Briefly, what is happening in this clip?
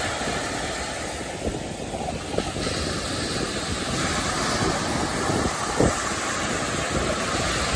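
Small ocean waves breaking and washing up a sandy beach, with gusty wind buffeting the microphone.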